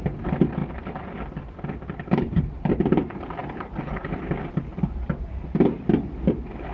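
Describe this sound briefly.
Fireworks bursting at a distance: irregular booms and bangs, some in quick clusters, echoing over a steady low rumble.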